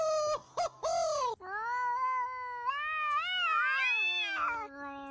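A loud wailing cry like a baby's, cut off about one and a half seconds in. Then a cat yowls in one long drawn-out call that wavers up and down in pitch and sinks into a low moan near the end.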